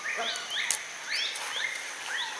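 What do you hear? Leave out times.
Forest ambience: many birds giving short, rising chirps, overlapping throughout, over a steady high insect buzz.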